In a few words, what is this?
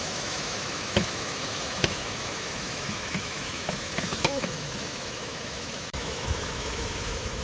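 cooking pot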